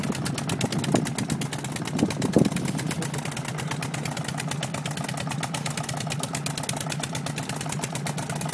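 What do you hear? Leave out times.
A motor running steadily with a low hum.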